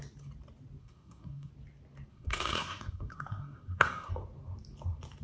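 Plastic Lego bricks clicking and clacking as they are handled, with a short hissy rush about two seconds in.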